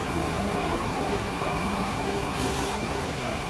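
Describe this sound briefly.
Inside a 2012 NABI 40-SFW transit bus near the rear, its Cummins ISL9 diesel engine and road noise droning steadily as it drives, with a faint high whine held throughout.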